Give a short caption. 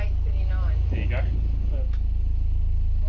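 Steady, loud low rumble of the motor yacht's diesel engine heard from the wheelhouse.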